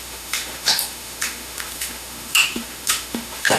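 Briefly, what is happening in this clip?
Forks clinking and scraping against plates in irregular short clicks.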